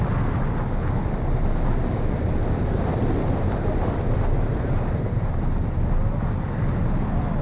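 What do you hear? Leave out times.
Steady rush of wind over the microphone of a camera mounted on a hang glider in flight, a constant roar that is strongest in the low range.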